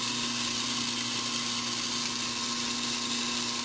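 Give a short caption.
Waste King SS3300 garbage disposer running, with no splash guard, as tap water pours into its drain: a steady motor hum under a loud rushing hiss.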